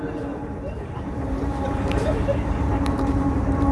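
Steady low rumble and hum of an amplified open-air gathering, with a faint held hum tone coming in a little over a second in.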